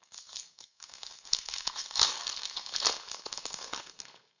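Foil wrapper of a Prizm basketball hobby card pack being torn open and crinkled in the hands. It is a dense crackling that runs for about four seconds and is loudest in the middle.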